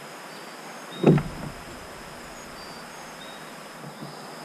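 A single loud knock about a second in, followed for a moment by a low rumble, over a steady high insect drone with a few faint chirps.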